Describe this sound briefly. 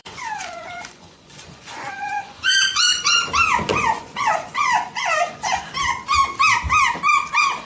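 Several puppies whining and yelping in quick succession, high-pitched cries that fall in pitch.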